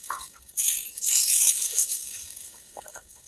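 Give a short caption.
Vegetable pancake batter sizzling as spoonfuls hit a hot miniature iron pan.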